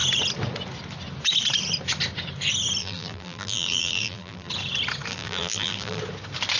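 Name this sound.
budgie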